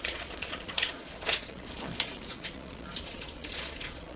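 Thin clear plastic wrapper being handled around a slime ball, giving irregular crinkles and crackles over a faint low hum.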